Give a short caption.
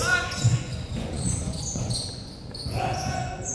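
A basketball bouncing on a hardwood gym floor during live play, repeated sharp knocks echoing in a large hall, with players' voices calling out now and then.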